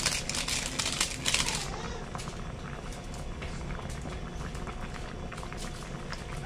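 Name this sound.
seasoning sachet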